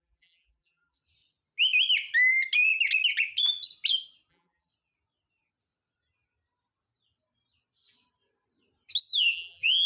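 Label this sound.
thrush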